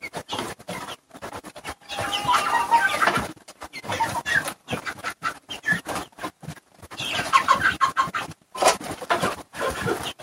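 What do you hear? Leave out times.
A flock of broiler chickens clucking while pecking feed from a wooden box, with many quick taps of beaks on the feed and wood.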